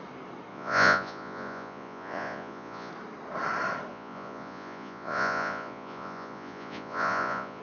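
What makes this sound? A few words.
breathing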